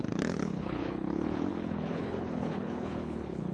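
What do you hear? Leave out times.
Dirt bike engine revving up and down as it is ridden, its pitch rising and falling continually, with scattered sharp clicks and knocks over it.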